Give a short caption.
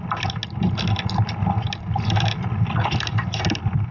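Fat bike riding along a snowy trail.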